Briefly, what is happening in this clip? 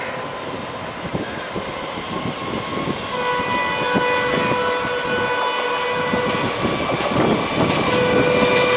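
Trains running on parallel tracks, their wheels clacking over the rail joints and growing steadily louder as they draw near. Long horn tones sound over the rumble.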